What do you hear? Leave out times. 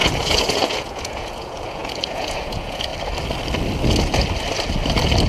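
Wind buffeting the bike-mounted or helmet camera's microphone over the rumble of mountain-bike tyres on a rocky dirt trail during a fast descent, with scattered sharp clicks and knocks from the bike.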